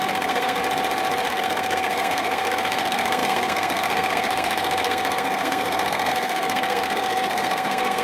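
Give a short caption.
Super 8 film projector running: a steady mechanical whir with a constant hum, unchanging throughout.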